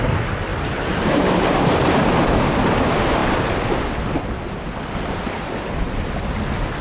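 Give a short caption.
Ocean surf washing and breaking against the boulders of a rock jetty, with wind buffeting the microphone.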